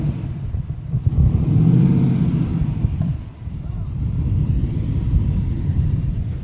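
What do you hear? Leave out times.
A cammed 408 LS V8 in a Chevrolet pickup held at high revs in a burnout, the rear tires squealing steadily, the pitch wavering up and down.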